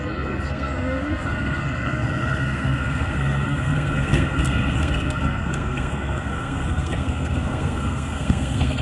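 A 2003 Toyota Land Cruiser's 4.7-litre V8 running as the SUV drives across loose sand, a steady low engine hum that swells slightly about three and a half seconds in.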